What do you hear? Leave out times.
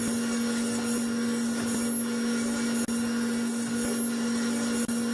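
Grizzly table saw running steadily while boards are crosscut on a sled, a constant motor hum under the whine of the spinning blade.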